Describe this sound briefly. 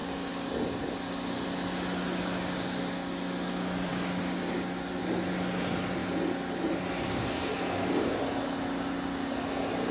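TEANDE 1800 W electric pressure washer running steadily: a constant hum from its electric motor and pump under the hiss of the water jet spraying onto a car.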